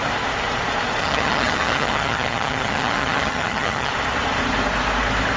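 Double-decker bus's diesel engine running steadily as the bus pulls away.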